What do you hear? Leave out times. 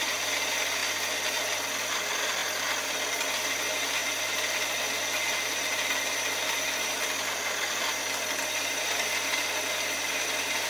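Milling machine spindle running steadily with a small drill bit cutting cylinder-head bolt holes in a solid aluminium block: a constant motor hum with steady tones over a cutting noise.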